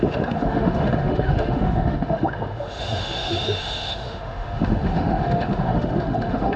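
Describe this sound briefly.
A scuba diver breathing through a regulator underwater.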